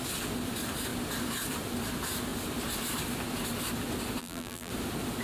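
Felt-tip marker writing on paper: faint scratchy strokes, several a second, as a word is written out. A single small click near the end as the marker is handled and capped.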